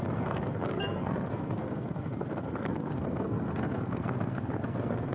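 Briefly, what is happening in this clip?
Motorcycle engine running with a fast, even thump at low revs.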